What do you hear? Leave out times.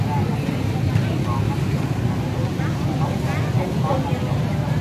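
Busy street ambience: scattered chatter of many people over a steady low rumble of road traffic and motorbikes.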